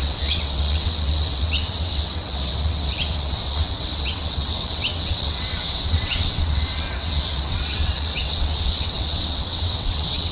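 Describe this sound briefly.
Steady high-pitched drone of insects in chorus over a low, uneven rumble.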